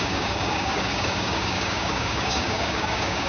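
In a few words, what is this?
bakery machinery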